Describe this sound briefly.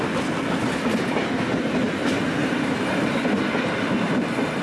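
DB class 78 steam tank locomotive and its coaches rolling past, wheels clacking over the rail joints.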